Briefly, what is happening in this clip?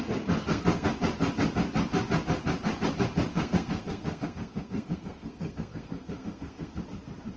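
LMS Black 5 two-cylinder 4-6-0 steam locomotive working away, its exhaust chuffing in a fast, steady rhythm of hissing beats.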